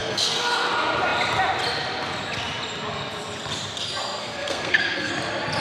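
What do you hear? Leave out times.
Basketball being dribbled and bounced on a hardwood gym floor, with players' voices, all echoing in a large hall.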